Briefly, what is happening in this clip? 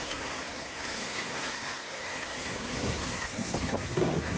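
Wind buffeting the microphone of a skier on the move, over the hiss and scrape of skis on packed snow.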